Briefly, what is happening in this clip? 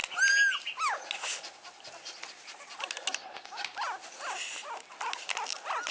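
Young puppies crying.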